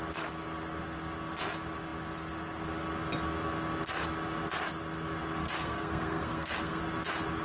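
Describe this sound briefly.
TIG welding arc being struck again and again from a WP-17 torch on a Multipro TIG 200A-SA inverter welder: sharp crackling snaps at irregular intervals, a dozen or more, over the machine's steady hum.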